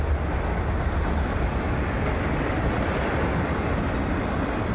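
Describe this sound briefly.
Norfolk Southern freight train of autorack cars rolling past, a steady rumble and rattle of steel wheels on rail.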